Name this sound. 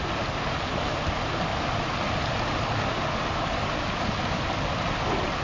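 stream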